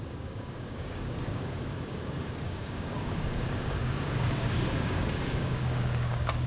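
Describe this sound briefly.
Toyota 4Runner's V6 engine running at a slow crawl over rock, its low hum growing louder as the SUV drives close past.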